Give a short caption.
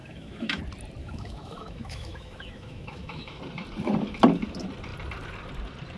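Water sloshing and splashing as a man wades and works a cast net in shallow water.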